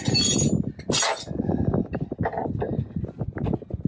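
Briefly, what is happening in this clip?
Hand wrench and steel brake hardware clicking, clinking and knocking in many short, irregular strikes as the brake line and drum-brake backing plate are worked loose, with indistinct muttering underneath.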